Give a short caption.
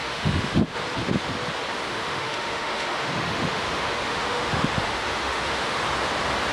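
ČD class 460 electric multiple unit running slowly toward the platform, heard as a steady rushing noise that grows gradually louder.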